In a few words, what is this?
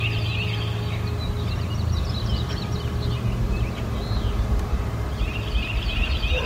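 bird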